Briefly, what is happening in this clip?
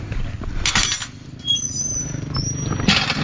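Dirt bike engine running under way.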